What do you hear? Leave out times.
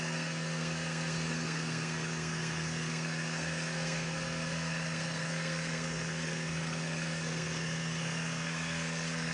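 Fishing boat's inboard engine running steadily under way, a constant drone with wind and sea hiss over it, heard on deck.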